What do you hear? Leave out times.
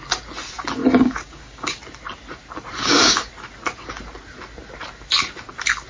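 Close-miked chewing of a ground-beef burrito, with many small wet mouth clicks and smacks.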